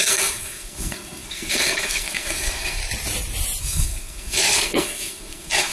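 Footsteps crunching in fresh snow: a few crunches spaced a second or two apart, with a sharp click about four and a half seconds in.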